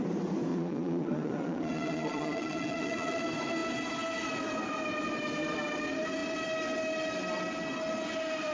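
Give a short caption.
Meitetsu 2000 series μSKY electric train pulling into an underground platform: a low running rumble.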